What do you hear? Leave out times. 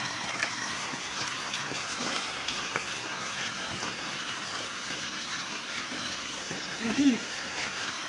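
Steady heavy rain falling onto floodwater, an even hiss of drops hitting the water's surface.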